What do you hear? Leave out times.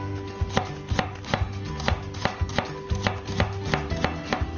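Chef's knife chopping and mincing a garlic clove on a wooden cutting board.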